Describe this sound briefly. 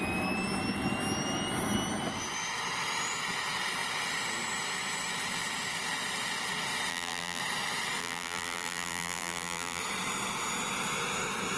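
Small model-jet gas turbine (JetsMunt M210) running with a high-pitched whine over a steady rush.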